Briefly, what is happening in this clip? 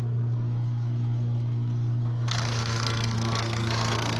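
Timberwolf TW160PH wood chipper running steadily with a low engine hum.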